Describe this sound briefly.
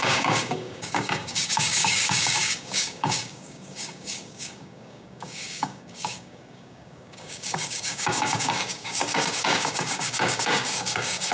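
Scouring sponge scrubbing a dark metal pan strewn with gritty white powder.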